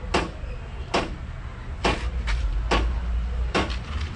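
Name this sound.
brake bleeding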